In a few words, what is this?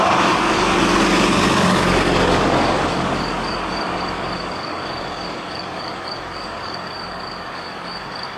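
car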